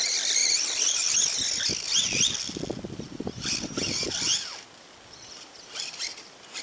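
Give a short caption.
Axial EXO Terra electric RC buggy climbing a dirt slope: the high-pitched whine of its electric motor and gears, surging and breaking off in bursts with the throttle.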